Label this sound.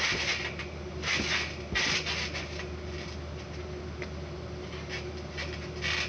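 trampoline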